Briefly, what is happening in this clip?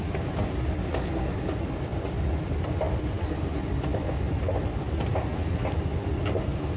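Steady low rumble and hum of a metro station.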